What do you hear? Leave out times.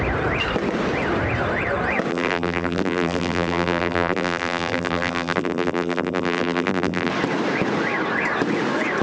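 A fireworks salute bursting and crackling in a dense, continuous barrage.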